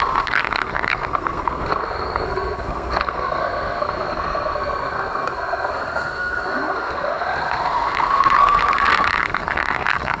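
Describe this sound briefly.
1/10-scale RC monster truck heard from a camera mounted on it.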